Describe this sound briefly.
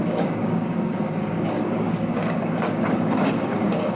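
Diesel engines of a JCB 3DX backhoe loader and a Mahindra Arjun 555 tractor running steadily.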